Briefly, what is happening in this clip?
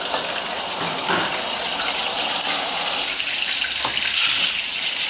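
Tom yam broth bubbling at a rolling boil in a wok, a steady hissing bubble, with a metal ladle stirring through it and clicking lightly against the pan a few times.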